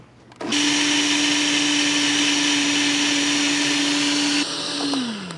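Countertop blender puréeing a carrot and ginger soup: a click, then the motor starts a little over half a second in and runs at a steady speed with a constant hum. Near the end it switches off and winds down with a falling pitch.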